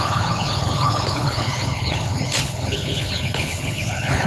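Outdoor rural ambience with birds chirping in short repeated calls over a steady background hum, and one sharp click about two and a half seconds in.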